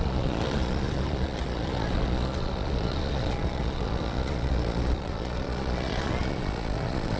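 Motorcycle riding along a road: steady, loud wind and road rumble on the camera's microphone, with the motorcycle's engine running underneath.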